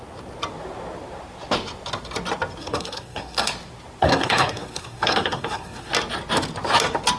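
Hand tools clicking, rattling and scraping as the heat shield under an old car is worked loose, the clatter growing busier about one and a half seconds in and louder about four seconds in.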